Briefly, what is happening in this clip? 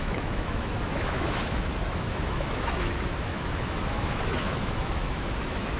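Fast-flowing river water rushing steadily around a person wading through a strong current, with a few faint splashes.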